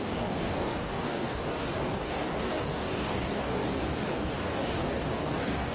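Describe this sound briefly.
Waterfall, a steady rushing of falling water with no change in level.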